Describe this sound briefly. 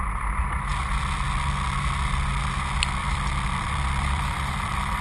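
Lobster boat's engine running with a steady low hum and water noise.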